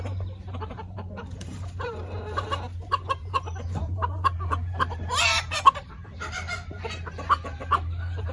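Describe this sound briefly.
Backyard chicken flock clucking and calling in many short calls.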